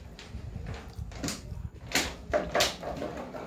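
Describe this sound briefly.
Close-miked eating sounds.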